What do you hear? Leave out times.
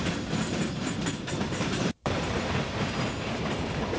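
Freight train of covered hopper cars rolling past, its wheels clattering over the rail joints and diamond-crossing frogs in a steady, heavy rumble.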